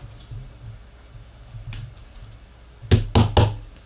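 Rigid plastic card top loaders knocked down on a tabletop: three quick sharp knocks a little over two and a half seconds in and one more near the end, with a faint click before them.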